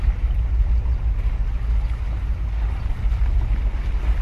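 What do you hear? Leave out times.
Wind buffeting the microphone as an uneven low rumble, over the hiss of choppy harbour water washing against the breakwater.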